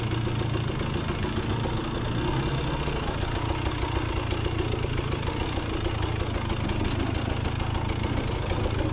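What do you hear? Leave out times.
Two-stroke dirt bike engine, a KTM 300 XC, running steadily under way on a trail.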